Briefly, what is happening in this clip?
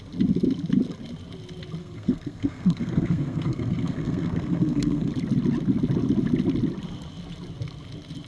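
Scuba diver's exhaled bubbles gurgling underwater in several long bursts with quieter stretches between breaths, heard through the camera's underwater housing.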